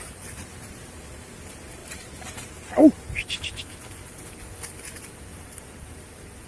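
A dog gives one short, loud bark about three seconds in, followed by a few light crackles.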